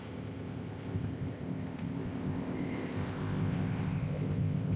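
Honda Vario scooter's single-cylinder four-stroke engine, just started and running at idle through an aftermarket racing exhaust, growing louder about three seconds in.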